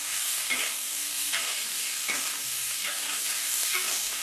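Tofu sizzling in hot oil in a large wok as a metal spatula stir-fries it, scraping and turning the pieces about every three-quarters of a second.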